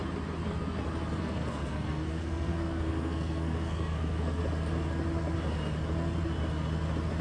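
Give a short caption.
Heavy diesel engine of a construction machine running steadily at a constant pitch.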